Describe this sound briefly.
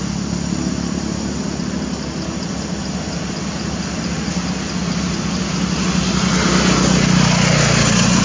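A motor vehicle passing.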